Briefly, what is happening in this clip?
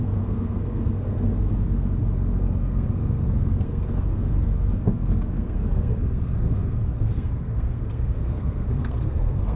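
A car driving, with a steady low engine and road rumble and a few faint ticks and rattles over it.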